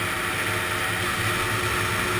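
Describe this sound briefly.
Honda ATC 250R's two-stroke single-cylinder engine running under way on the ice. It holds a steady high note.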